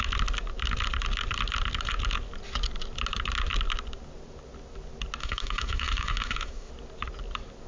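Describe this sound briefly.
Typing on a 40% mechanical keyboard with Gateron Yellow linear switches and PBT keycaps.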